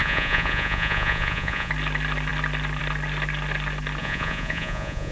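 A large crowd applauding, a dense patter of many hands clapping that thins out near the end, over a steady low electrical hum.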